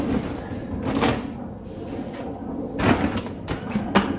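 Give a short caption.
Chicken feed being scooped out of feed sacks and poured into a plastic bucket: rustling and scraping broken by irregular clatters and knocks.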